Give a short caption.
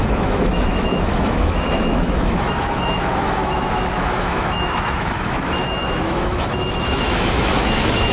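Heavy road-paving machinery running, a steady diesel engine drone with hiss.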